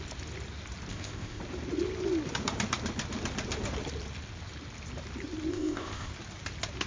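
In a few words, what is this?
pigeon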